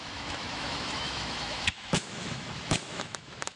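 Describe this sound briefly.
Aerial firework shells bursting in a display.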